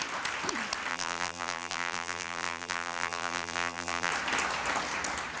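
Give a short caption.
Audience applauding.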